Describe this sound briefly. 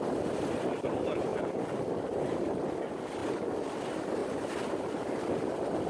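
Bow wave of a moving vessel rushing and splashing along the hull, with wind buffeting the microphone: a steady loud rush that swells and eases slightly.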